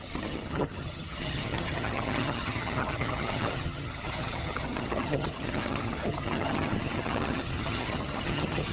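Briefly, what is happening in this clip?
Wind buffeting the microphone of a mountain bike on a trail ride, over continuous tyre-on-dirt rumble, with frequent jolts and rattles from the bike as it hits bumps.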